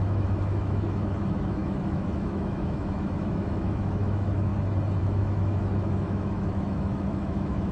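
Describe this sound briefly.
Steady drone of a small plane's engine heard from inside the cabin.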